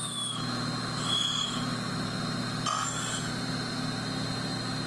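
Connecting-rod cap grinder running with a steady motor hum, with a few brief high squeals as the rod cap is swung across its cup stone on a final cleanup grinding pass.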